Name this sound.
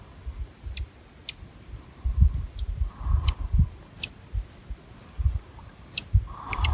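insect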